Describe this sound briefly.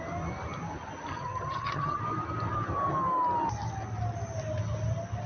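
A siren wailing.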